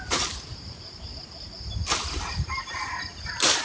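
Leaves and grass brushing and swishing against the body and camera while walking through dense undergrowth: three short swishes, the last and loudest near the end.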